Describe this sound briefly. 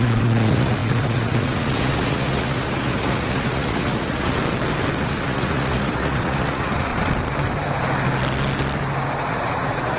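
S650 hexcopter's six electric motors and propellers whirring steadily, heard through its small onboard camera's microphone along with a rush of air noise.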